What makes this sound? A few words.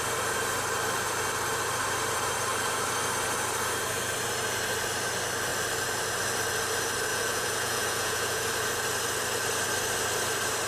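electric kettle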